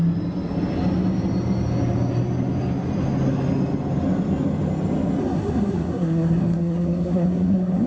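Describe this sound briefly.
LET L-410 turboprop engines heard from inside the cabin, running steadily with a low propeller drone.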